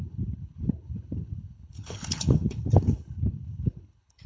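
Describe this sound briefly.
Soft, irregular low thumps and rubbing, like handling noise close to the microphone.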